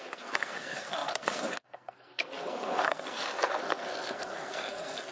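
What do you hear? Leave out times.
Skateboard wheels rolling over rough asphalt, with sharp clacks of the board's deck and wheels striking the pavement during tricks.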